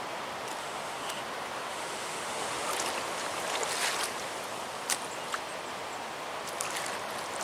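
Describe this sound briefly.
Steady outdoor lakeside ambience, a hiss of wind and water, with a few light clicks.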